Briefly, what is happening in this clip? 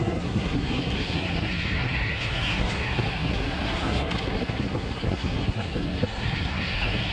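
Go-kart engine running hard, its pitch falling and rising with the throttle through corners, under a heavy, steady wind rumble on the onboard microphone.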